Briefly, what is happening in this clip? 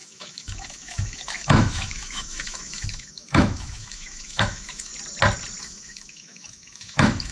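A large knife chopping a whole chicken into pieces on a wooden chopping board: about fifteen sharp, irregular chops with a dull thud, with a quieter stretch early on. Underneath, water runs steadily from a hose into a plastic basin.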